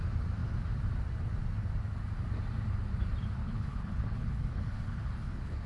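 Honda Scoopy 110 scooter's small single-cylinder engine running under way, mixed with wind buffeting the helmet-mounted camera's microphone: a steady low rumble with no change.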